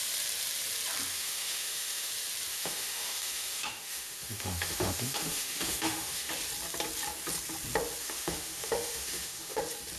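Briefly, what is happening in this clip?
Chopped snake gourd, onion and tomato sizzling in hot oil in a metal pan while being stirred, with frequent clicks and scrapes of the stirring utensil against the pan.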